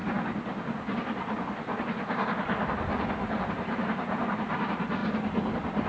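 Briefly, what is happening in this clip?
Steam locomotive working a train of coaches past, a continuous mix of exhaust and train running noise.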